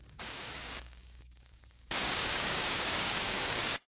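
Static hiss, as from an untuned TV: a short burst about half a second in, then a steady hiss from about two seconds in that cuts off suddenly at the end.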